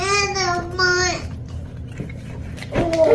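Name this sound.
toddler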